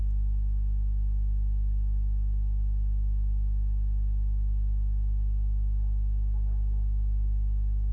Poznan, living room - subwoofer
sounds of circuits of my 150W subwoofer. no audio source is connected to it. this is its heartbeat. recorder gain cranked up to pick up the vibrations.